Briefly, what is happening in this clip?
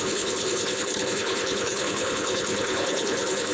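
A small machine running steadily with a fast buzzing hum and a hiss.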